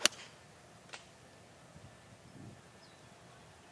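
A short iron striking a golf ball on a downward half swing that drives into the turf: one sharp, crisp click about a quarter second in, followed by a much fainter tick about a second later.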